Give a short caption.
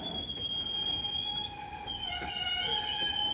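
Freight cars rolling slowly past with their steel wheels squealing in high, wavering tones that come and go over the rumble of the train.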